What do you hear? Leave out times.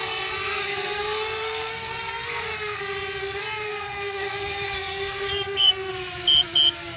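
DJI Spark quadcopter, fitted with prop guards, hovering and descending to land: its propellers hum with a wavering pitch that grows louder as it comes down.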